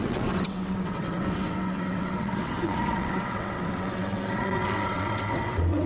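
A click as the call button of a DEVE hydraulic elevator is pressed, then a steady low hum with faint thin tones, and a heavy thump about five and a half seconds in.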